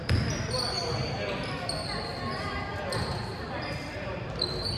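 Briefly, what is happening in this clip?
Basketball bouncing on a hardwood gym floor as it is dribbled, with short high sneaker squeaks and players' voices echoing in the hall.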